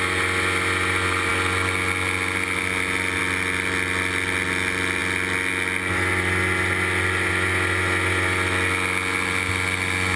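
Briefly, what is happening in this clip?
Paramotor engine and propeller running steadily in powered flight.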